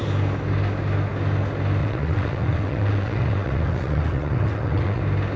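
A steady low machine hum, with faint stirring noise from a wooden spoon working melting butter caramel in a frying pan on a gas stove.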